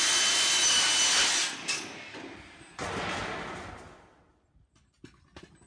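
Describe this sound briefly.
Circular saw with a sheet metal blade cutting corrugated metal roofing.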